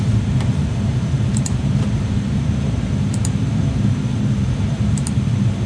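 A steady low hum with faint, short double clicks, three times about two seconds apart.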